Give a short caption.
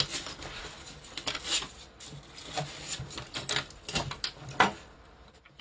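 A ferret clambering over art supplies on a desk, knocking pencils, pens and a metal pencil tin and watercolour palette about: irregular clattering and rattling.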